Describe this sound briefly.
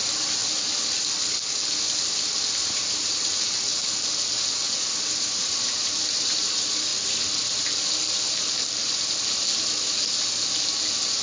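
Water spraying steadily from a garden hose nozzle onto the lid of a black Char-Broil gas grill, an even hiss with splashing as it runs off.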